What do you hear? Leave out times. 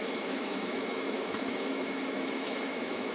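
Steady low hiss of a gas burner heating a steel pot of milk, with a few faint scratchy clicks.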